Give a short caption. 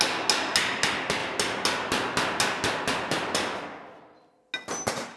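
Flat file rasped across a sheet-metal car bonnet, a rapid, even chatter in two long spells with a short pause between. The panel is being filed up to show its high and low spots after panel beating.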